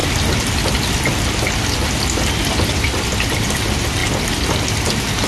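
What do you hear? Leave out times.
Steady rain falling on garden plants and a wet paved path, an even hiss with scattered sharp drop ticks.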